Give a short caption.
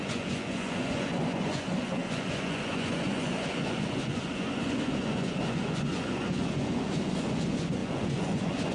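Passenger train running on rails: a steady rumble with rapid clicking of wheels over the track, and a thin high squeal that comes and goes.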